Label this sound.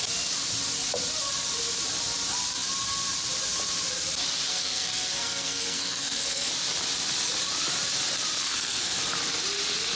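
frying pan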